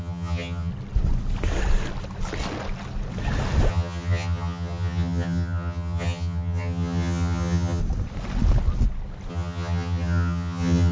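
A soft makeup brush swept repeatedly over a microphone up close, making an irregular rustling swish with dull low rumbles.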